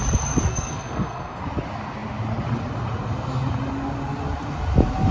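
Vintage Porto heritage tram approaching on the street track, still out of sight: a low rumble with motor hum and a few heavy knocks, about half a second in and again near the end.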